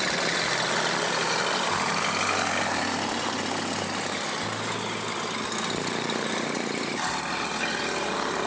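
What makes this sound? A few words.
light aircraft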